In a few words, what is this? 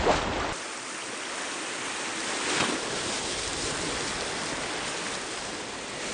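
wind and surf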